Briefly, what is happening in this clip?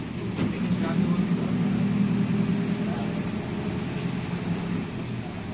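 Ride inside a moving bus: the engine drones steadily, its pitch shifting as the bus changes speed.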